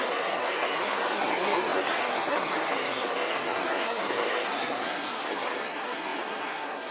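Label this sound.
ocean waves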